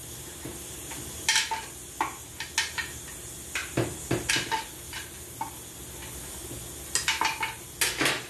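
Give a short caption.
Hand tools clinking and scraping against metal parts inside an automatic transmission case: scattered irregular metallic clicks.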